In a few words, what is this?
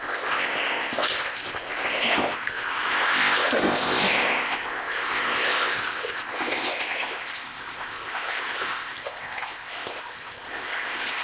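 sea waves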